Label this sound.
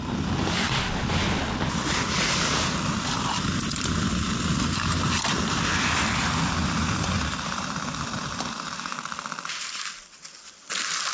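food pouch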